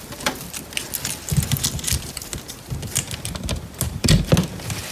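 Christmas tree branches rustling, with scattered small clicks and taps from hands working among the needles and the wire of the string lights. A couple of louder knocks come about four seconds in.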